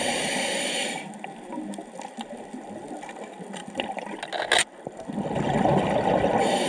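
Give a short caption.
Scuba diver breathing through a regulator underwater.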